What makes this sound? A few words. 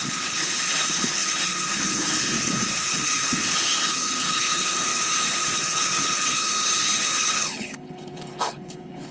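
power tool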